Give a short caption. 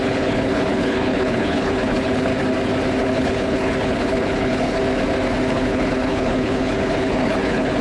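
DON-1500B combine harvester running at close range, a loud, steady mechanical drone with several held tones.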